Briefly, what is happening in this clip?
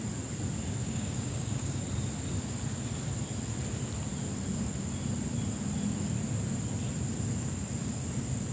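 Steady outdoor background noise.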